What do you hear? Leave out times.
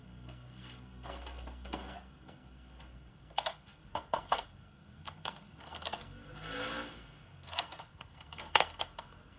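Pens and markers clicking and rattling against each other and the sides of a clear plastic pen cup as they are picked through, in short clusters of sharp clicks with a few light taps on the desk.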